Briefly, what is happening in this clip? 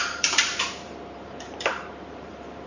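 Irregular clicks and knocks of a metal ice cream scoop and a plastic ice cream tub being handled, as the lid comes off and vanilla ice cream is scooped out.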